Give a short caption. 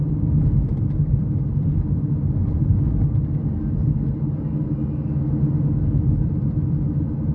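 Car engine and road noise heard from inside the cabin while driving.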